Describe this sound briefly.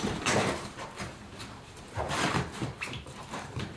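Hook-and-loop (Velcro) strips being pressed together and pulled apart, making several short scratchy rasps as the pontoons' Velcro is fastened to the boat's mesh skirt.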